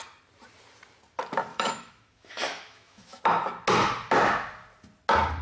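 A cordless drill-driver's whir cuts off at the very start. A series of irregular wooden knocks and clatters follows as tools and pine step boards are handled.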